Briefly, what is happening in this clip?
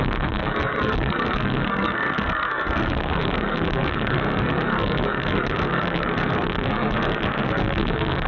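Motorcycle riding at steady road speed, heavy wind buffeting the microphone.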